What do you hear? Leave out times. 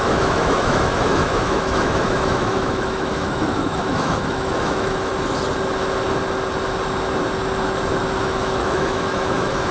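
In-flight sound from a camera on the nose of an AXN Floater Jet RC foam plane: a steady rush of wind noise with the faint hum of its electric pusher motor and propeller.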